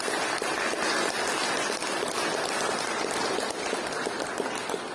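A church congregation applauding, many hands clapping steadily.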